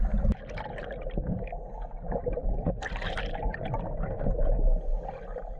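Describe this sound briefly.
Exhaled air from a scuba regulator bubbling and gurgling underwater, heard through the camera housing as a dense, steady burble.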